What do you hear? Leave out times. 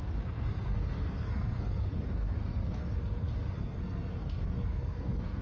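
Interior ride noise of an X'Trapolis electric multiple unit running at speed: a steady low rumble of wheels on rail.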